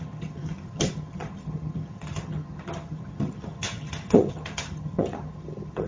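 A dozen or so irregular sharp knocks and clicks, some with a duller low thud, over a low steady hum.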